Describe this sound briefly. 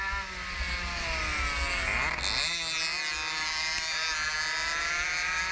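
A 115cc racing motorcycle's engine at full race pace, revving in long rising climbs.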